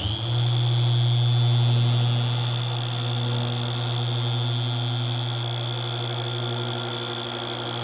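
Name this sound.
polisher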